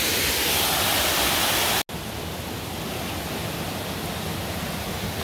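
Steady rush of a forest waterfall and stream. About two seconds in it breaks off for an instant and comes back quieter and duller.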